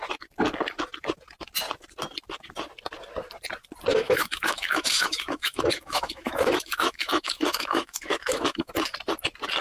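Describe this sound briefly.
Close-miked mouth sounds of chewing beef bone marrow, mixed with a thin stick scraping marrow out of the bone: a dense, irregular run of short clicks and smacks.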